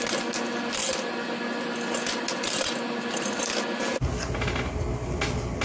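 Artificial flower stems and wispy greenery picks being handled and adjusted in an arrangement: light rustling with scattered small clicks.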